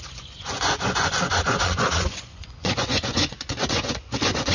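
Silky Gomboy curved folding saw cutting through a dead branch with quick back-and-forth strokes, pausing briefly twice. About two and a half seconds in, a blade scrapes rapidly along a stick, stripping off side twigs and bark.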